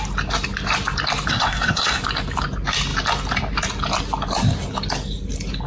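A pit bull chewing and biting raw meat, with a quick, irregular run of wet clicks and crunches from its jaws that thins out near the end.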